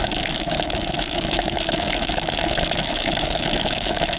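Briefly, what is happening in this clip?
Steady mechanical running noise of a handlebar-steered vehicle riding a dirt forest track, with frequent small rattles and clicks from the rough ground.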